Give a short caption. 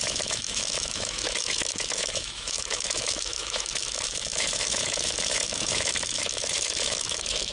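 Cyclocross bike tyres crunching and crackling over a dry dirt and gravel trail, with the bike rattling, picked up by a bike-mounted camera's microphone.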